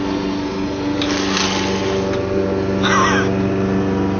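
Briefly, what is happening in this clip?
Petrol lawn mower engine running steadily as the lawn is mowed.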